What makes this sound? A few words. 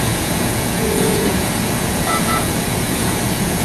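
medical monitor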